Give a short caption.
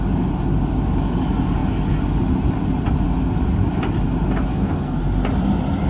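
JCB backhoe loader's diesel engine running steadily under hydraulic load as the backhoe digs soil and swings it into a tipper truck, with a few short metallic clanks from the bucket and arm.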